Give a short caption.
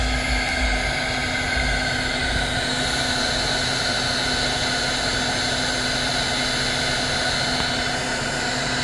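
Cordless heat gun running steadily, its fan blowing hot air onto heat-shrink tubing on a lamp cable to shrink it, a steady rushing noise with a faint low hum.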